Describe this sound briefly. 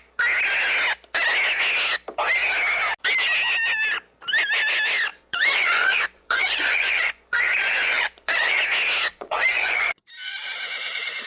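Recorded animal calls, three kinds in turn.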